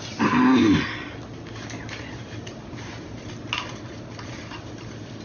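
A brief burst of voice near the start, then quiet handling of a small cardboard box of game cards as a card is drawn out, with one light click about three and a half seconds in.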